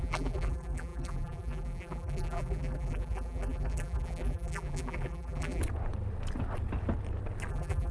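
Close-up eating sounds of chocolate-coated mousse cake: a fork clicking and scraping as it cuts through the chocolate shell on a cardboard cake base, then biting and chewing near the end. Many small crisp clicks over a steady low hum.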